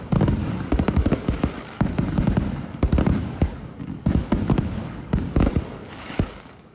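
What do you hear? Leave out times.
Consumer aerial fireworks going off in a dense, continuous string of bangs and bursts.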